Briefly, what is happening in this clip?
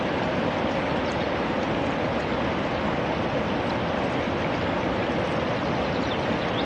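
Steady rushing of flowing water.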